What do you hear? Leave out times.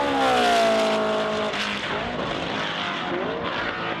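Racing cars passing at speed, engines revving high.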